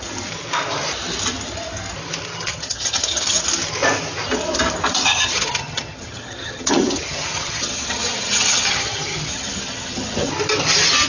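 Paratha cooking on a flat metal tawa: oil sizzling, with a metal spoon clinking and scraping against the pan as the flatbread is turned and pressed. There are a few sharp clinks, the loudest near the end.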